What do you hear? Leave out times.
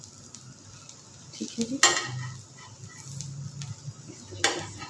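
Steel slotted spatula scraping and tapping on a flat griddle (tawa) while egg and bread fry with a faint sizzle.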